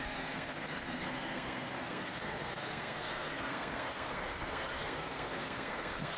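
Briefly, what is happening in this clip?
Heavy tropical-storm rain falling steadily, a constant even hiss of rain on roofs and a flooded street.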